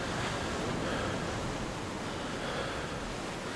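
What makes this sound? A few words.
breathing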